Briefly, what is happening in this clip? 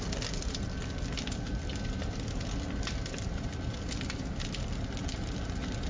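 Fire burning in the open firebox of a Cochran boiler: a steady low rumble with constant crackling and snapping, and a faint steady high tone underneath.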